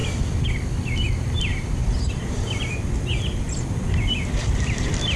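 Small birds chirping, short calls about twice a second, over a steady low rumble of wind on the microphone.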